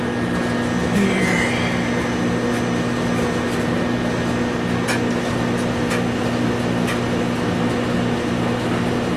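Steady low electrical or fan-like hum with an even hiss, with a few faint ticks now and then.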